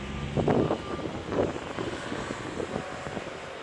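Outdoor city background noise: a steady low engine rumble, strongest in the first second, with wind on the microphone.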